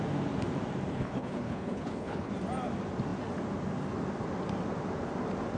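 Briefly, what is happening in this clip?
Outdoor small-sided football match: distant players' shouts and calls over a steady background hum, with a few sharp ball-kick knocks.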